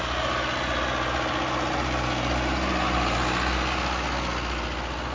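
Mahindra Arjun Novo 605 DI 4x4 tractor's diesel engine running steadily under load, pulling a tine cultivator through soil. It grows louder as the tractor passes close, about halfway through, then eases off.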